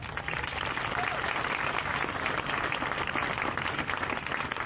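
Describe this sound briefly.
Audience applauding, many hands clapping together.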